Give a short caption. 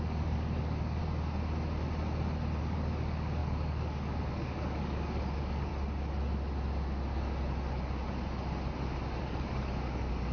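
Cessna 150's Continental O-200 four-cylinder engine and propeller droning steadily in cruise flight, with airflow rushing past the airframe, heard inside the cockpit.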